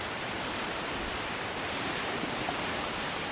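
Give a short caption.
Rushing whitewater of a river rapid around an inflatable raft.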